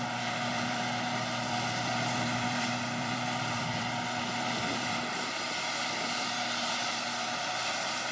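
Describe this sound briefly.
Case IH 2388 Axial-Flow combine harvester threshing wheat: a steady diesel engine drone under several steady whines from the threshing machinery.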